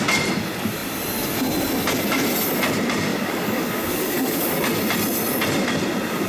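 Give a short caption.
Intercity train hauled by a V43 'Szili' electric locomotive rolling past, its passenger coaches making a steady rumble with clicking wheels over rail joints and points and a few brief high wheel squeals.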